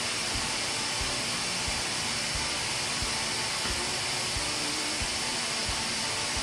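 A steady, even hiss with a few faint low knocks.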